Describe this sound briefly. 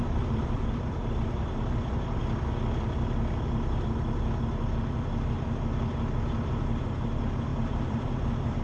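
Semi-truck's diesel engine running steadily as the rig moves slowly.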